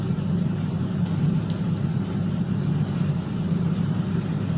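Steady low rumble, even in level, with no clear pitch changes or strokes.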